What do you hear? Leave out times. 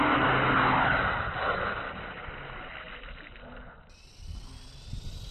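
Brushless-powered Vaterra Halix RC monster truck driving through a puddle, its tyres throwing up water with a loud hissing splash.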